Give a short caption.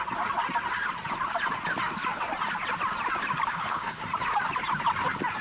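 Dense, continuous chatter of a large flock of broiler chickens, many short clucks and peeps overlapping with no pause.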